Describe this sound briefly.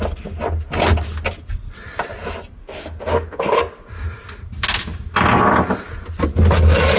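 Hand screwdriver backing screws out of the cover of a Bennett trim tab hydraulic pump, with irregular clicks and scraping over a steady low hum.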